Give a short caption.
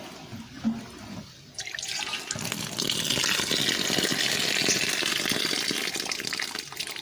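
Cow being milked by hand: milk squirting from the teats into a pail as a watery hiss.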